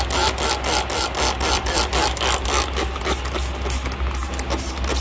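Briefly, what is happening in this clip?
A hand spray bottle spritzing water onto a paper towel of seeds to saturate it.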